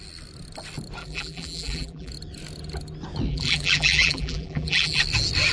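Fishing reel buzzing in short spells while a hooked fish is played, growing louder from about halfway in, over the steady low hum of the boat's idling engine.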